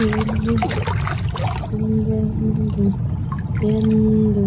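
Shallow paddy water splashing and trickling as hands and a strainer work through it for clams. Over it, a tune plays in long held notes, three of them, each about a second long.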